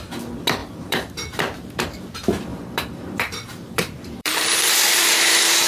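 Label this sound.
angle grinder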